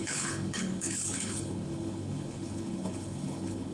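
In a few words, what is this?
knife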